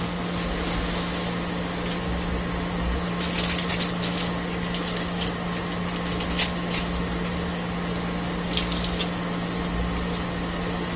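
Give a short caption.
Crackers being chewed: scattered faint crunching clicks over a steady low hum.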